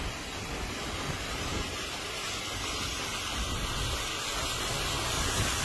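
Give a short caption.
Steady rushing and splashing of floodwater thrown up by a car's tyres as it drives through a flooded road.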